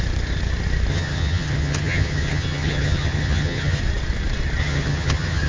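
Coach bus cabin noise at highway speed: a steady low rumble of engine and road, with two faint clicks.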